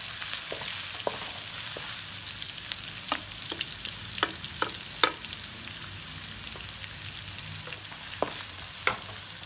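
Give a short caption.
Minced garlic and julienned ginger sizzling in hot oil in a wok, stirred with a wooden spatula that knocks against the pan again and again.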